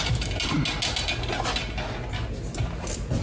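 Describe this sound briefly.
Scattered light clicks, taps and small knocks of a plastic motorcycle lower fairing panel and its small fittings being handled and pushed into place.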